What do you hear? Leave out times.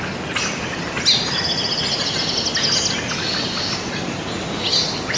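Birds chirping and calling over a steady high-pitched drone.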